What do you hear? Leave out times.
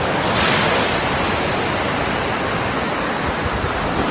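Small ocean waves breaking and washing up a sandy beach.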